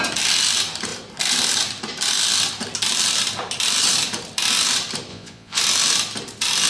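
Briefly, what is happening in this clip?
Hand-operated chain block being hauled to lift a locomotive buffer beam.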